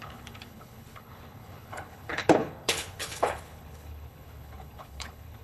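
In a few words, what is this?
metal clinks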